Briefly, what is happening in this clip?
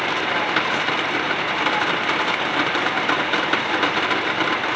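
Pot of water with eggs at a rolling boil: a steady bubbling hiss with frequent small rattles and knocks.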